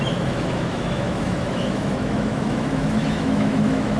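Tow truck engine running steadily over road noise, its low hum growing a little louder near the end.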